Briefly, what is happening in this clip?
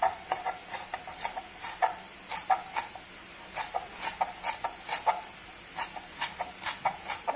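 Kitchen knife chopping on a plastic cutting board: irregular sharp knocks of the blade hitting the board.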